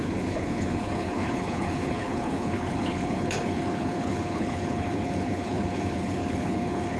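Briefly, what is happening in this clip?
Propane gas forge running with a steady rushing noise while a steel blade heats inside.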